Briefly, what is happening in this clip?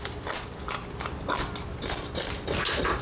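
Kitchen knife blade scraping the scales off a sea bream on a wooden cutting board.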